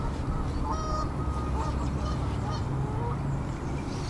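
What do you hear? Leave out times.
Waterfowl on the lake calling: a scatter of short, separate calls over a steady low background rumble.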